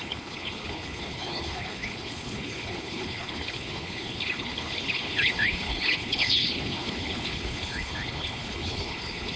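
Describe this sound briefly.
Wild birds calling.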